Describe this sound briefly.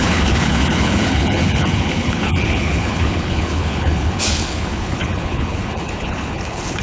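Passenger multiple-unit train passing close through the station.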